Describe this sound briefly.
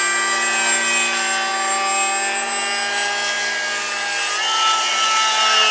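Battery-powered electric motor and propeller of a small foam RC F-22 model jet whining in flight. The pitch steps up and down with the throttle and bends as the plane swings past.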